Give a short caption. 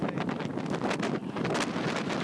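Strong gusty wind, around 70 mph, buffeting the microphone: loud and continuous, with rapid surges and dips.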